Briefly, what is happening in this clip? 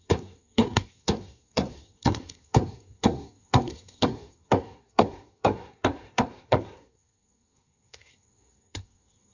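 Parang (machete) chopping at a charred tree stump.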